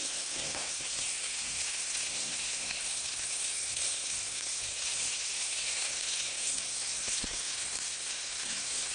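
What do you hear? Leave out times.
Sliced okra sizzling steadily as it stir-fries in oil in a wok, with a few clicks and scrapes of the spatula against the pan.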